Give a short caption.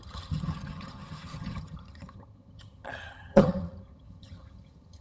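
Gulping and swallowing a drink from a plastic cup, with quiet chewing.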